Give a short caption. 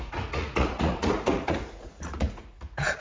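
A baby goat's small hooves tapping and scraping irregularly on a hardwood floor as it walks and skitters.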